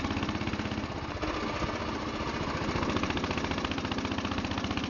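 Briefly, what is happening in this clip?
Royal Enfield Bullet 500 single-cylinder four-stroke engine thumping steadily as the motorcycle is ridden along, with a hiss of wind over it. The engine note dips briefly a few times.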